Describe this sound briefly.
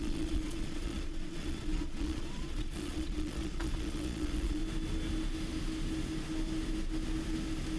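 Jet airliner cabin noise while taxiing: the engines at low taxi power give a steady deep rumble with a constant low hum over it.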